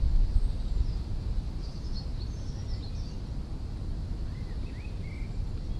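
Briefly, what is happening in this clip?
Outdoor ambience.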